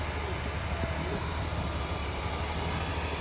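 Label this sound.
motorcycle engine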